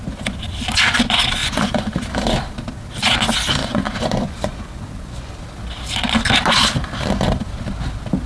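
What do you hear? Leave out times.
Pages of a thick hardcover photobook being turned by hand.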